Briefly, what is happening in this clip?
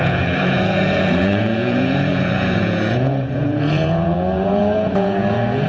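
Engines of several front-wheel-drive stock cars running and revving at once, their many pitches rising and falling as the cars speed up and slow down.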